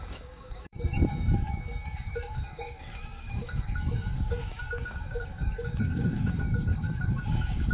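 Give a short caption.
A flock of sheep bleating now and then, with livestock bells clinking.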